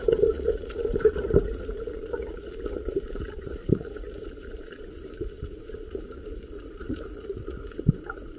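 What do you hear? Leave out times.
Muffled underwater sound as picked up by a camera below the surface: a dull wash of water noise with scattered sharp clicks and crackles.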